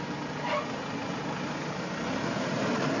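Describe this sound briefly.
Pattenden Falcon self-propelled apple harvester running, its engine and pickup conveyors making a steady mechanical noise.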